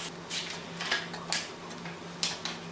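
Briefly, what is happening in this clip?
Irregular light clicks and taps of small hand tools and metal hardware being worked at a wooden instrument neck, over a steady low hum.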